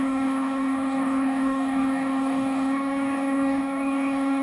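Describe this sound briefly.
Electric motor and pusher propeller of a Bixler foam RC plane running at steady cruise throttle, a steady whine.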